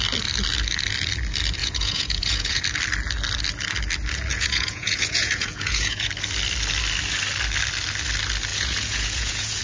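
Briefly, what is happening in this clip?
Remote-control toy centipede crawling: its small electric motor and gears whirring while the plastic legs clatter rapidly on concrete, a continuous rattle of fine clicks.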